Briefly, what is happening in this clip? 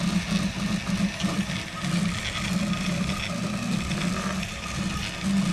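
RepRap Prusa Mendel 3D printer running a fast print at 120 mm/s: its stepper motors hum and buzz.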